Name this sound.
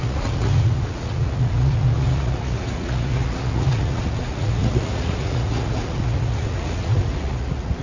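boat engine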